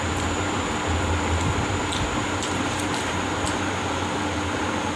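Steady whooshing hum of an electric fan running, with a few faint clicks from the steel plates and from eating rice by hand.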